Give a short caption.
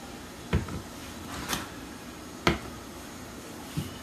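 A few sharp clicks and knocks from handling a metal spoon and a plastic syrup bottle over an aluminium saucepan.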